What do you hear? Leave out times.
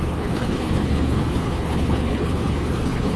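A steady low hum from running machinery, unchanging throughout.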